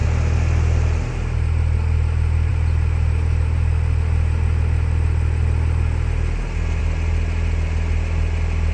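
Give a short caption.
A 2014 Porsche 911 Turbo S's twin-turbocharged 3.8-litre flat-six idling steadily, its tone stepping slightly a few times.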